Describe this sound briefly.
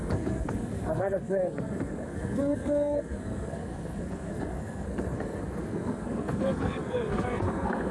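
Miniature railway train running along its track, a steady rumble of open carriages rolling over the rails.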